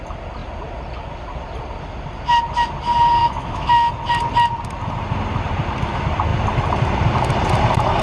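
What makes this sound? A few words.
diesel train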